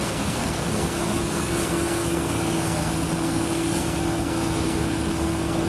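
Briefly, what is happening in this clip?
Boat engines droning over a steady rush of wind and choppy river water.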